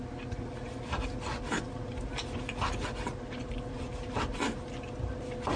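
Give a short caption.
Chef's knife slicing grilled steak on a wooden cutting board, with irregular sharp knocks of the blade and metal tongs on the board. A steady low hum runs underneath.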